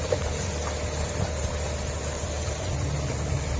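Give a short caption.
Small boat's outboard motor running steadily under way, with wind and water noise over a choppy sea.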